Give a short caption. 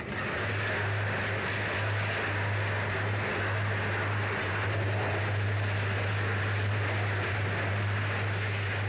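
Electric arc furnace under power, its arcs burning into a freshly charged load of scrap.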